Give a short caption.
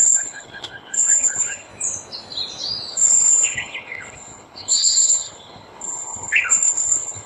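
Small songbirds calling: a busy run of high, thin chirps and short calls, several overlapping, with brief pauses between bouts.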